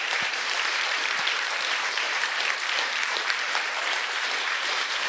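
Audience applauding steadily, a room full of people clapping.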